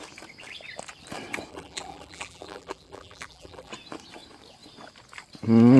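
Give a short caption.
Close-up chewing and crunching of a raw green vegetable stalk eaten with fish larb.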